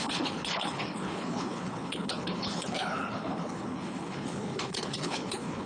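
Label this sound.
cat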